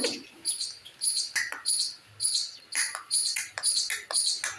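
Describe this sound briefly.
Indian ringneck parakeet chattering at its mirror reflection in a rapid run of short high chirps.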